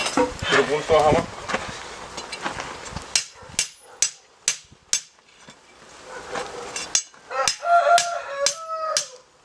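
A hammer strikes a long steel chisel bar driven into a clay bloomery furnace to break out the bloom. The blows are sharp, about two a second, in two runs of five and six with a short pause between.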